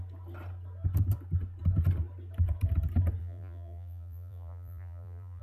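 Typing on a computer keyboard: an irregular run of key clicks that stops about three seconds in, over a steady low hum.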